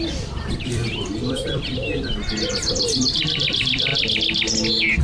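Birds chirping and singing, with a fast trill of rapidly repeated high notes, about ten a second, through the second half. A low, deeper sound starts just before the end.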